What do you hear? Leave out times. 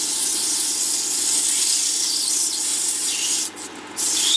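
Strip of sandpaper held against a wooden spindle spinning on a GMC ML100 wood lathe.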